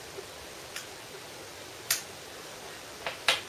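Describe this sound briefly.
About five sharp plastic clicks, spread out.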